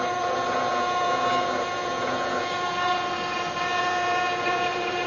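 CNC router spindle with a 3 mm ball-nose bit running and carving wood on a finishing pass at a raised feed rate. A steady high whine with several constant tones over a rough cutting noise.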